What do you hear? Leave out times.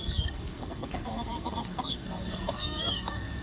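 Feral chickens clucking, with many high, short, falling peeps from young chicks scattered throughout.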